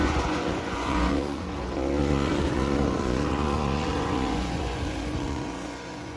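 A loud car engine running at high, steady revs, its note shifting about a second in, then cutting off abruptly at the end.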